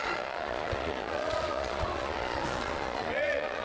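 Dull thuds of bare feet stepping and bouncing on a foam taekwondo mat, with a high yell cutting off at the start and a short voiced call about three and a half seconds in, over the noise of a sports hall.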